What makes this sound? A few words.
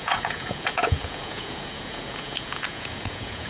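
foil wrapper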